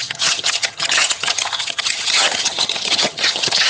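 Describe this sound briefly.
A Topps Heritage baseball card pack wrapper being torn open and crinkled in the hands.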